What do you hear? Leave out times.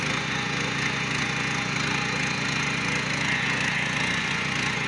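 VST Shakti PTV55G power weeder's small engine running steadily under load, its rotary tines churning through loose soil with a continuous scraping rattle.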